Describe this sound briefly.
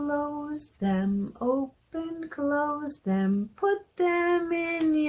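A woman singing a children's hand rhyme very slowly, drawing out each phrase.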